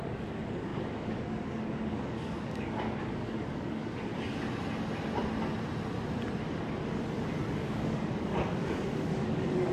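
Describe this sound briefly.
Kintetsu electric express train arriving at the platform. It gets louder as it pulls in.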